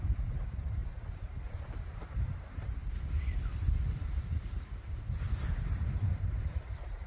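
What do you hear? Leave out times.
Footsteps crunching down a snowfield, over a steady low rumble of wind on the microphone.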